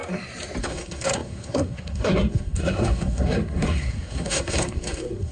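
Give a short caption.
Long-handled socket wrench being heaved on a seized, rusted tow-hitch bolt: a string of metallic clicks and knocks over a low rumble.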